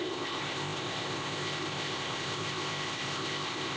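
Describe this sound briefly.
Electric countertop blender running as it blends banana and avocado with milk into a smoothie.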